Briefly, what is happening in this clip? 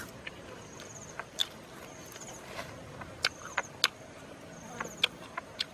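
Irregular small clicks, taps and rustles, close by, from hands tearing roasted meat and picking at leaves.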